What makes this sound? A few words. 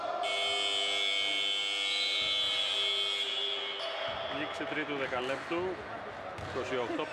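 buzzer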